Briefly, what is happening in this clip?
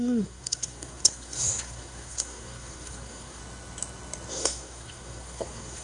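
Close-miked eating sounds of a person eating instant noodles and fried egg: soft chewing and lip smacks with scattered light clicks of a fork and spoon.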